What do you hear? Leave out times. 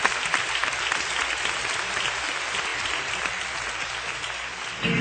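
Concert audience applauding, heard on an audience cassette recording.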